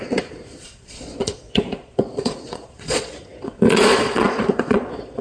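Metal drawer-side bracket being pushed and worked against a white drawer panel to snap it into place: a string of small clicks, scrapes and knocks, loudest about four seconds in.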